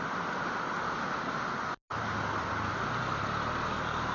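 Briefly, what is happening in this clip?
Muddy floodwater torrent rushing past in a steady, even roar.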